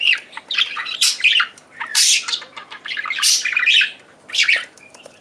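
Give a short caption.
Budgerigar chirping and chattering: a long run of short, high chirps and squawks with brief pauses.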